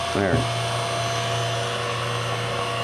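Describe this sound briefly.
CNC-converted mini mill running: the spindle and stepper drives hum steadily as a quarter-inch carbide end mill cuts a pocket in a wooden block.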